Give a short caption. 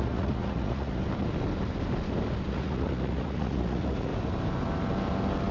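Motorcycle engine running at road speed under heavy wind noise on the microphone.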